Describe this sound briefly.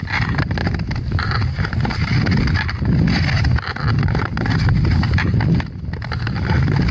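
Nordic touring skate blades gliding and scraping over clear lake ice, a continuous uneven hiss with a low rumble beneath.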